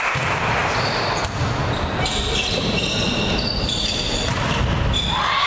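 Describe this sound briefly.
Volleyball rally in a large hall: several sharp hits of the ball during the rally.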